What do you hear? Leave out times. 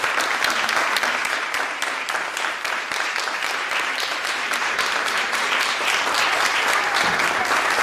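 Congregation applauding in a church sanctuary.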